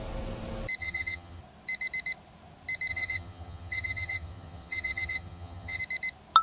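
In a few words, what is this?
phone alarm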